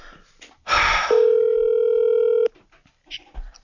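Telephone ringback tone from an outgoing call on speakerphone: one steady ring of about a second and a half that starts about a second in and cuts off cleanly, just after a short burst of noise.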